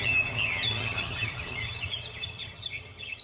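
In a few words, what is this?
background music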